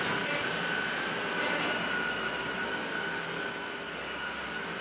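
Pumping machinery running steadily, with a constant high whine over a rushing noise. It is pumping floodwater out of basements.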